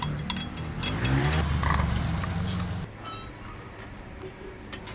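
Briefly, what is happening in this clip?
Scattered metal clinks and taps of wheel bolts and tools while a flat tyre is swapped for the spare wheel.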